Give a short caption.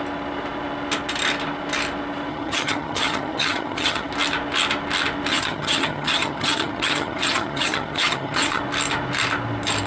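Ratchet handle clicking as it drives the bolts of a six-bolt disc brake rotor onto a bicycle hub.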